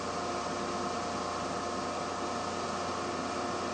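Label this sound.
machinery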